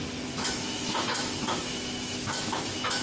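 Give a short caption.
A series of about ten sharp metallic clicks and clanks.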